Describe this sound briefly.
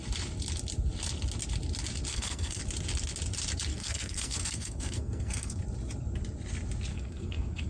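Crinkling and tearing of an instant noodle cup's paper lid and plastic seasoning sachets as they are peeled, torn open and squeezed out.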